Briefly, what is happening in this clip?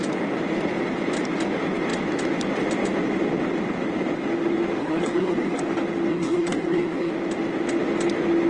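Boeing 737-800 cabin noise in flight: the steady rush of airflow and the CFM56 turbofan engines, with a steady hum that comes and goes and scattered light ticks and rattles. The aircraft is descending toward landing.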